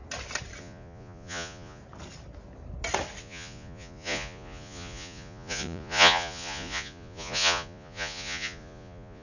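A steel shovel scraping and digging into rocky soil: a string of irregular scrapes with metallic clinks as the blade strikes stones.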